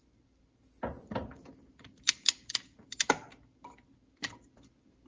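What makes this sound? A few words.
torque wrench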